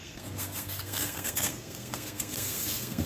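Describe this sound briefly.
Utility knife slicing through packing tape on a cardboard shipping box, with crackling tape and scraping cardboard as the flaps are pulled open.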